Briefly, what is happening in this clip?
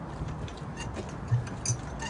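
Scattered light clicks and knocks over a low steady hum.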